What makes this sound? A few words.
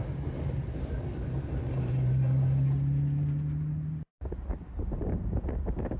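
diesel locomotive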